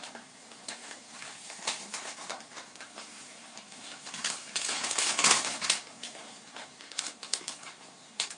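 Foil chip bag crinkling and crackling in irregular bursts as a Jack Russell terrier moves its head about inside it, loudest around the middle when the dog paws at the bag.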